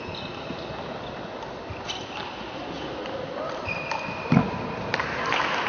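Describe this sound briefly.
Table tennis rally: the celluloid ball clicks off the bats and the table, with short rubber-sole squeaks on the court floor.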